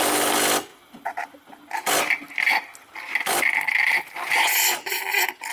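Nespresso Lattissima+ running its milk-circuit cleaning cycle: the pump buzzes for just under a second, then hot water and steam sputter and hiss out of the milk spout in irregular spurts, growing longer and steadier near the end.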